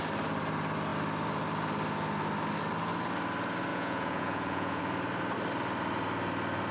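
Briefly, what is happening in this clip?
Bucyrus-Erie 22-B cable shovel running steadily as it works.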